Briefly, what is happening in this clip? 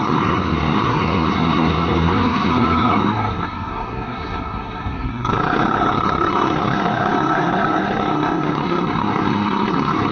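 Go-kart engine running at speed, its note climbing slowly in pitch as the kart accelerates.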